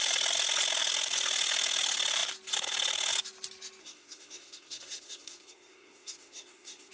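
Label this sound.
fire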